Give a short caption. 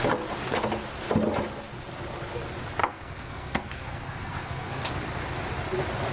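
5-ton dump truck tipping its load: the diesel engine runs under load.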